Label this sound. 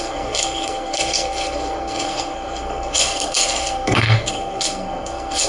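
hand tools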